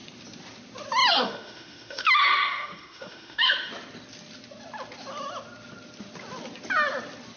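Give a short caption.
Seven-week-old chocolate Labrador puppies giving short, high-pitched barks and yips while playing, about six separate calls, some falling in pitch.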